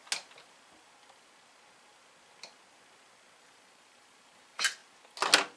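Handling noise from an opened Atari 1050 floppy disk drive mechanism: a few faint, isolated clicks, then a short cluster of louder clicks and knocks near the end as the drive is gripped and moved.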